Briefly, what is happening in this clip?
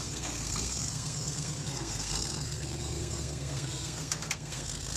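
Rock crawler buggy's engine running at low revs as it crawls over rock.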